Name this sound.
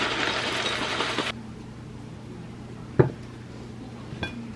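granola pouring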